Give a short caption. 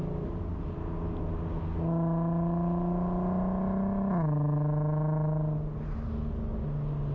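A car engine driven through the gears: the revs climb, drop sharply at gear changes a few times, and hold steady at cruising revs in between.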